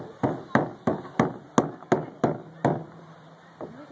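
A small child's hand slapping the plastic surface of a playground slide, about nine sharp strikes at roughly three a second that stop about three seconds in.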